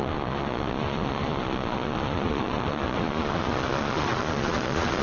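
Ocean surf breaking and washing in: a steady rush of waves.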